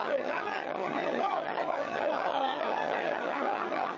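A crowd of people talking and arguing all at once, many voices overlapping in a continuous heated din: tempers running high, close to a scuffle.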